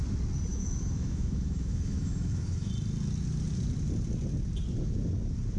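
Street traffic going by at close range: a motorcycle tricycle's engine and passing cars, over a heavy, steady low rumble.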